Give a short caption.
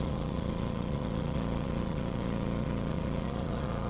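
Several small gasoline pressure washer engines running at once under the hiss of water spray.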